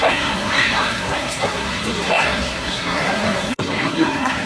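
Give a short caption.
A dog barking several times in short separate barks, over people talking in the background.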